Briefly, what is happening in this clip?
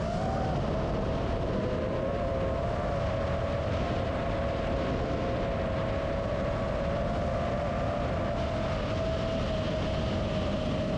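Brushless motors and propellers of an FPV freestyle quadcopter (iFlight Cyber Xing 2207.5 1777 kV motors) whining at a steady cruise throttle, heard from the camera on the quad.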